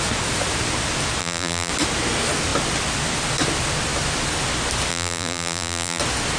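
Scattered small clicks and taps from handling small objects, two sharper ones about two and three and a half seconds in and a few fainter ones later, over a faint steady hiss.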